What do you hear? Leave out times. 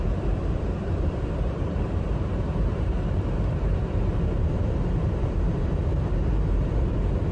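Steady low rumble inside a moving vehicle's cabin: engine and tyre noise while driving on a snow-covered road.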